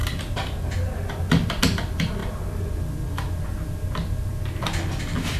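Computer keyboard keys clicking in irregular taps as someone types, over a low steady hum.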